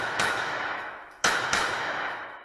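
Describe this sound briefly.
Smith & Wesson M&P 9c 9mm compact pistol fired in rapid shots, echoing hard off concrete walls.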